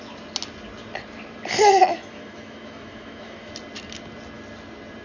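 A toddler's single short high vocal sound, about two seconds in, with a few faint clicks of toy beads and the cardboard box.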